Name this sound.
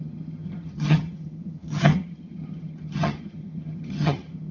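knife chopping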